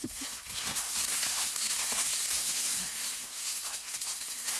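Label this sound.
animals running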